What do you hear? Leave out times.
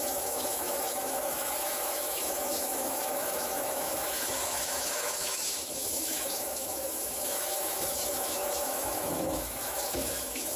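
Water spraying from a handheld shower head onto a piece of furniture and the shower floor: a steady rush of running water, its tone shifting now and then as the spray is moved.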